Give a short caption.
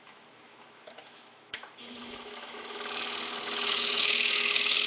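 A few light clicks as the blade is fitted in the upper clamp of an Excalibur scroll saw.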